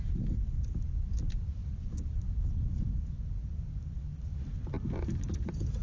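Low, buffeting rumble of wind on the kayak-mounted camera's microphone, with a few light clicks about five seconds in as the baitcasting rod and reel are worked.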